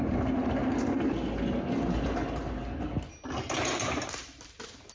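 Wheeled engine stand carrying a bare Porsche engine block being rolled across a concrete shop floor, its casters rumbling steadily. A loud metallic clank comes a little under four seconds in, followed by a few lighter clicks.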